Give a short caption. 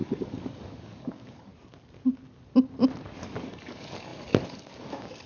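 Hot water and spaghetti pouring out of a stainless steel pot into a colander in the sink.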